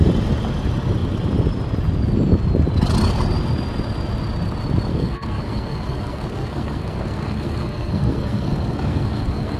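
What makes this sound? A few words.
machine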